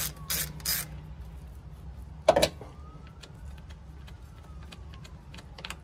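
Small socket ratchet working loose the second 10 mm bolt that holds the plastic coolant expansion tank, three quick strokes in the first second. A sharp knock comes about two and a half seconds in, followed by faint light clicks as the bolt is turned out by hand.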